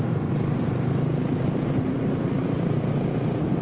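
Busy city road traffic: many motorcycles and cars passing close by, their small engines making a steady, loud drone.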